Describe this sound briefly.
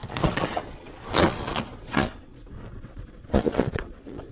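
Plastic bags and cardboard rustling and crinkling as trash is pushed aside and lifted by hand, in several irregular bursts with short pauses between.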